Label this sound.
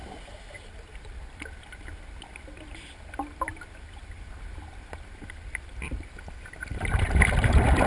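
scuba bubbles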